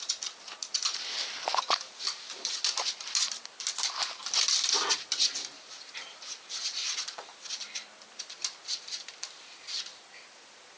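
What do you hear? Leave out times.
A Staffordshire bull terrier and a Jack Russell terrier play fighting on a hard wooden floor: scuffling and claws scrabbling and clicking.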